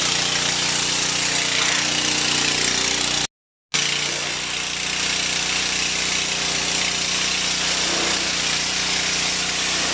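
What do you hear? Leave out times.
Ferrex petrol pressure washer's engine running steadily, with the hiss of the high-pressure water jet.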